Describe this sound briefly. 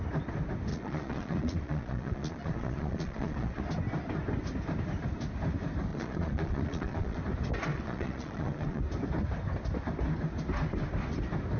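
Steam locomotive L92, an ex-GWR 57xx pannier tank, pulling its train up a climb, heard from the leading coach. A steady rumble runs under a regular clatter of wheels over rail joints.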